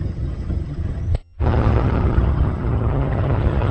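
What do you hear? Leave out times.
Heavy tow truck's diesel engine running, heard from inside the cab as a loud, steady low drone.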